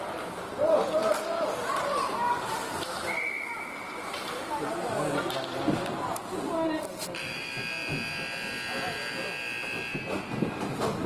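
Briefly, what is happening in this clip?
Indistinct voices of spectators and players at an ice rink.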